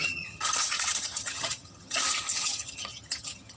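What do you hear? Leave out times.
A few short bird chirps over a quiet background.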